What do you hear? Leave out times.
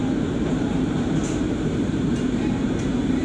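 Steady, loud noise of a commercial kitchen's row of gas wok burners and extraction hood, with a few faint metal clinks of woks and ladles.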